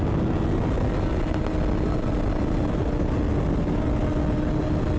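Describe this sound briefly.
Suzuki sportbike engine pulling steadily at highway speed, its pitch climbing slowly as the bike accelerates, over heavy wind rush on the microphone.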